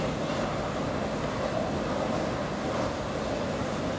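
Escalator running: a steady, even mechanical rumble of the moving steps and drive, heard while riding it.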